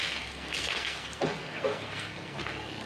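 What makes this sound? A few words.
water splashing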